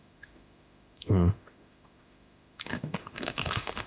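A man's short closed-mouth "mm", then a run of quick, crisp crunching clicks near the end: chewing on crunchy food.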